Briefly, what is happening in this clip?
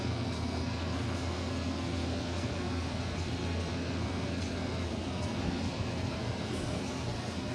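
Steady drone of offshore drilling-rig machinery: a strong low hum with several held tones over a constant noisy wash.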